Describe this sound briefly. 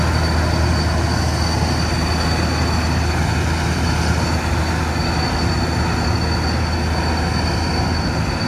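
Aircraft turbine engine running steadily: a constant high whine over a loud low drone, with no change throughout.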